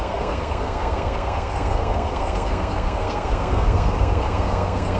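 Steady rushing of flowing creek water, with a few faint, short, high chirps from small finches.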